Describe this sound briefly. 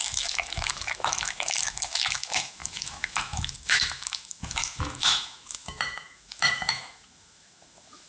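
Silicone spatula stirring thick Greek yogurt with grated cucumber and dill: wet squelching and scraping with many sharp clicks.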